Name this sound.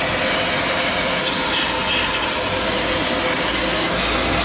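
aerosol spray can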